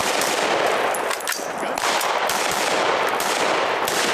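Semi-automatic AR-15-style rifles firing from a firing line: several shooters at once, about a dozen shots at uneven intervals, some close together.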